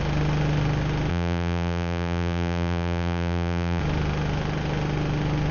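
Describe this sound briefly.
Interior sound of an Alexander Dennis Enviro200 single-deck bus on the move: its diesel engine running steadily under road noise.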